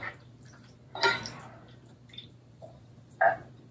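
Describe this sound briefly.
A large serving spoon scooping and spreading a moist ground beef mixture onto a casserole, giving a few short, separate scrapes, taps and soft squishes.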